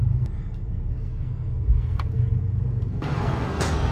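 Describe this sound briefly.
Low engine and road rumble inside a moving pickup's cab.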